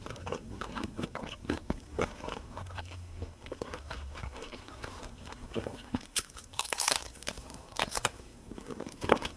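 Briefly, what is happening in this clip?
Close-miked eating: crisp crunching and chewing of pizza and breaded fried chicken schnitzel.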